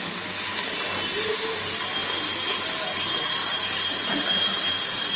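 Sliced onions sizzling steadily in hot oil, being browned.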